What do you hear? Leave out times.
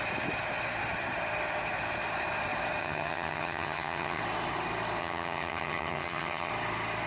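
Small petrol engine of a two-wheel walk-behind tractor running steadily while it drives a CAEB mini round baler gathering hay.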